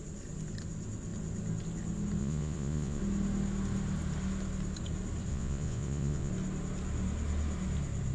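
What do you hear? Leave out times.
Cat growling low and continuously while guarding its fish from a kitten.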